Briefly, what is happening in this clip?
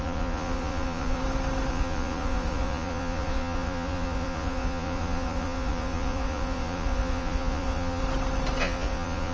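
Tow truck's engine running steadily at a constant speed.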